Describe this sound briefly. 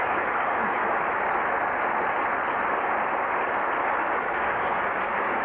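Theatre audience applauding steadily.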